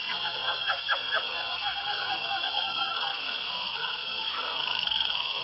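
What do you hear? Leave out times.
A night chorus of frogs croaking, many short repeated calls overlapping, over a steady high drone of insects.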